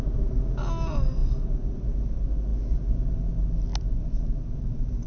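Steady low road rumble inside a moving car's cabin. A short voice sound, falling in pitch, comes about half a second in, and a single sharp click about three and a half seconds in.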